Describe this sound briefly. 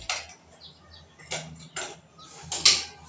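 Irregular clicks and scrapes of hands handling plastic and metal plumbing fittings under a wall-hung wash basin while connecting its supply pipe.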